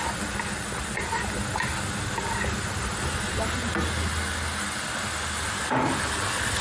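Chicken and mushrooms sizzling in a frying pan, a steady hiss, with a handful of sharp clicks and taps from a wooden spatula against the pan; the loudest knock comes near the end.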